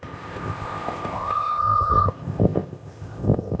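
Low, steady rumble with wind buffeting a handheld phone's microphone, broken by scattered knocks. A single clear high tone rises and holds for about a second near the middle.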